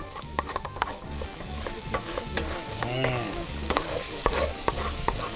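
Peppers and eggs sizzling in a metal frying pan while a wooden spoon stirs and turns them, knocking and scraping against the pan in many quick, irregular clicks.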